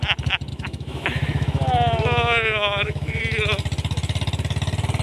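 Royal Enfield Bullet's single-cylinder engine running as the motorcycle is ridden, a steady fast thudding exhaust beat that grows louder about a second in.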